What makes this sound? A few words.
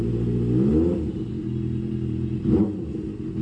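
motorcycle engine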